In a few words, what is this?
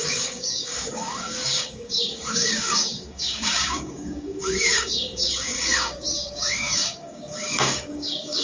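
squeegee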